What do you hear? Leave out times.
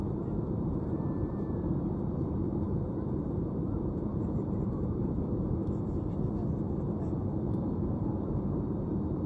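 Steady cabin noise of a jet airliner in flight, heard from a window seat over the wing: engine and rushing air with a constant low hum.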